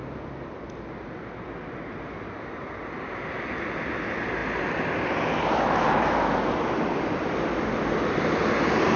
Recorder during the flypath closure week due to the ash cloud.
Recorder: Edirol R4 Pro
Microphones: Oktava MK-012 in Bluround® setup
Greater London, UK